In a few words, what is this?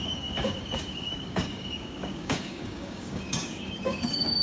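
train wheels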